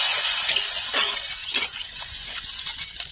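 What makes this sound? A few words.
sizzling wok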